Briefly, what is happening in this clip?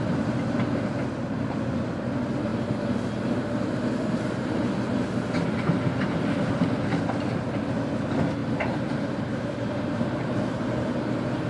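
Case hydraulic excavator's diesel engine running steadily under load while it pulls down a brick building, with clanking and a few sharp knocks from the bucket and falling debris.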